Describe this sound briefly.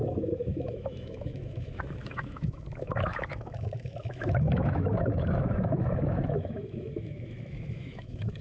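Scuba diver breathing through a regulator underwater.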